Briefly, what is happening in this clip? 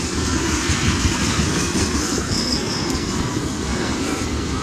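Freight train of tank cars rolling past, its steel wheels running steadily on the rails with irregular clicks and clacks over the rail joints.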